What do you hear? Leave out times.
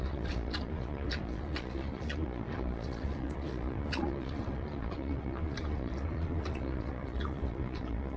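A person chewing and making wet mouth clicks and smacks while eating rice and curry by hand, with soft squishes of fingers mixing the food on a plate.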